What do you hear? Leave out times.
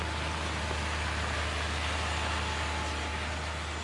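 Caterpillar 120 motor grader's diesel engine running steadily under load as its blade spreads gravel aggregate, with a dense rushing noise over the low engine tone.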